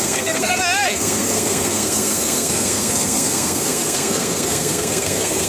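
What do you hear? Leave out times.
Combine harvester running at work while its unloading auger discharges threshed grain into a tractor trolley: a loud, steady engine-and-machinery noise with grain pouring.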